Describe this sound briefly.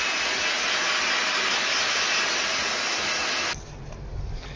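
Handheld electric heat gun running.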